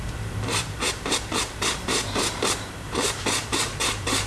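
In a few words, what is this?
paintbrush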